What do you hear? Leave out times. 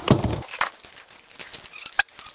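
Irregular clicks and knocks of wire and parts being handled at a metal electrical breaker panel.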